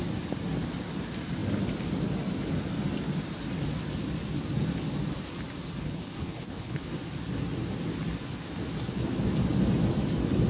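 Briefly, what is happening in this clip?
Thunder rumbling low and continuously in a thunderstorm.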